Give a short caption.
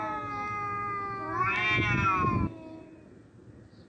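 Two cats yowling at each other in an aggressive standoff.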